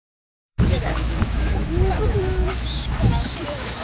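Silence for the first second, then the field sound cuts in suddenly: wind rumbling on the microphone, with faint gliding vocal sounds over it.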